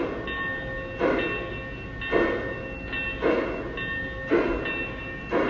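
Lionel O-gauge B6sb steam switcher's onboard sound system making slow steam chuffs, about one a second, as the locomotive moves at crawling speed.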